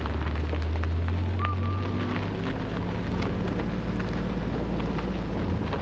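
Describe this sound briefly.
Off-road side-by-side vehicle driving on a gravel road: a steady low engine drone under a continuous crackle of gravel under the tyres.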